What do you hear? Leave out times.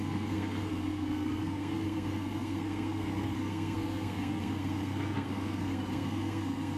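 JCB JS200 crawler excavator's diesel engine running steadily under hydraulic working load.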